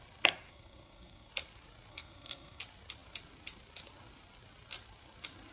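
About eleven small, sharp clicks at uneven spacing, the loudest about half a second in, as screwdrivers work inside an opened laptop hard drive: one turns the platter spindle backwards while the other pushes the stuck read/write head arm back toward its parking position.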